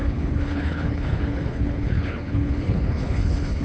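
Steady background hum with a constant low tone that stops about three seconds in, over a low rumble.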